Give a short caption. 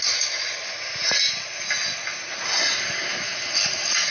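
A few sharp, irregular clicks and ticks over a steady hiss.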